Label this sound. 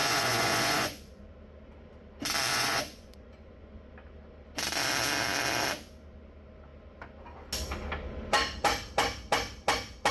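MIG welder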